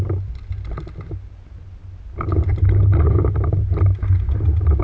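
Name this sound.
camera handling noise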